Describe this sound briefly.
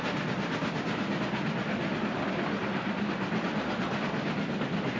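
Ivatt Class 2 2-6-2T steam tank locomotive working a train up a gradient, heard from its cab side: a steady, loud mix of exhaust and running gear with the wheels running on the rails.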